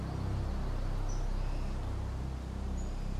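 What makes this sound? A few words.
car door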